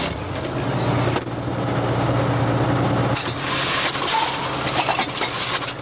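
The T-72B tank's diesel engine running as a steady low hum, heard inside the hull. The hum cuts out abruptly twice, and in those stretches there is loud hiss with clattering metallic knocks and clicks.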